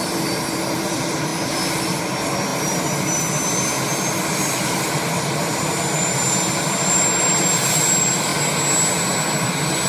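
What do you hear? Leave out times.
Sea King rescue helicopter's turbine engine spooling up on the ground before the rotors turn.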